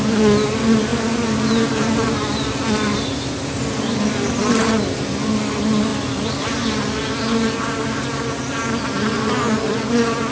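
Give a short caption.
A honeybee colony buzzing over an opened hive: a steady, wavering hum of many bees, with a few light clicks.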